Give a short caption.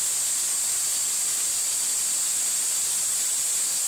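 Electric drill running steadily, spinning an engine valve while a razor blade scrapes carbon off it: a loud, steady hiss with a faint whine.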